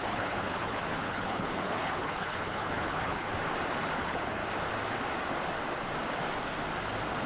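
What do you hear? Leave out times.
River water splashing and sloshing right at a camera held at the surface, in three or four short bursts.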